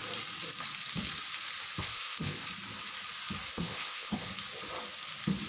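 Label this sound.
frying food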